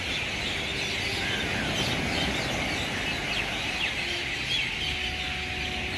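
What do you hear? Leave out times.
A dense, steady chorus of many birds chirping, with small waves washing onto the beach underneath and swelling now and then.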